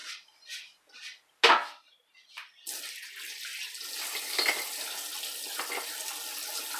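A few short wiping scrapes of a cloth and one sharp knock about one and a half seconds in, then a kitchen tap is turned on and runs steadily into a stainless steel sink, splashing over a plastic cutting board, with a few light clatters as the board is handled.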